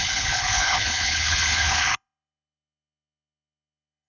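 Steady rushing hiss of outdoor noise that cuts off suddenly about two seconds in, leaving silence.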